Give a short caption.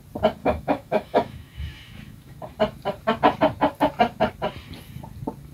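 Hen clucking in quick runs of short clucks, a burst at a time with pauses between: the low clucking a broody hen makes over a brood in the nest.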